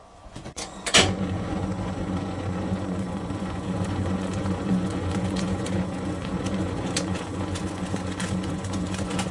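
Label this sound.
gas burner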